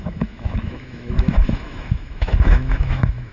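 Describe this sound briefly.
Irregular splashing, knocks and scuffs of a person wading out of shallow water and stepping over stones and tree roots, heard through a body-worn action camera that bumps with each move. A few sharp knocks stand out.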